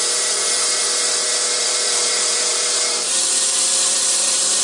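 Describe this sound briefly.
Large water-cooled circular saw blade of a stone block cutter grinding through a stone block: a steady hissing grind over a whine of a few steady tones.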